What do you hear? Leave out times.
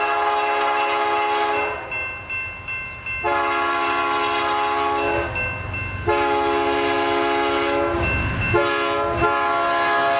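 Diesel freight locomotive's multi-chime air horn sounding a series of long blasts for a grade crossing, four blasts with short gaps between them.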